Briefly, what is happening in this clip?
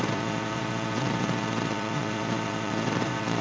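Steady electrical mains hum, a buzz with many overtones and no speech.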